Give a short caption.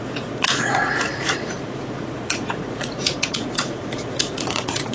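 Scattered small plastic clicks and knocks as a 9-volt battery is worked into the snug battery compartment of a plastic network cable tester.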